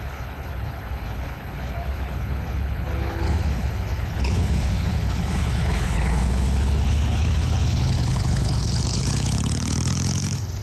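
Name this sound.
truck engine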